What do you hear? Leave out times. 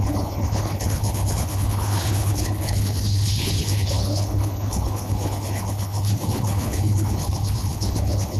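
Coloured pencil scratching on paper in rapid back-and-forth shading strokes, over a steady low hum.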